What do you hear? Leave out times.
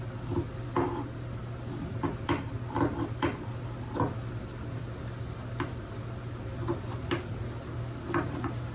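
Scissors snipping thread ends and fabric edges.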